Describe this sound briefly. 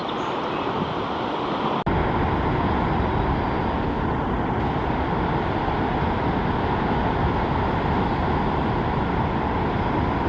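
Steady ocean surf mixed with wind on the microphone.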